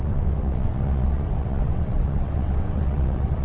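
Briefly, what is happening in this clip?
Scania R520 truck on the move at a steady pace: an even low engine drone mixed with road noise, holding level without revving up or down.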